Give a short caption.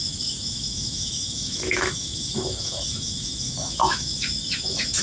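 Steady chirring chorus of crickets and other insects. Over it come a few brief soft sounds from sipping and swallowing a drink from a glass.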